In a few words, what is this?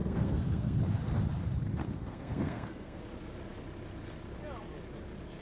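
wind noise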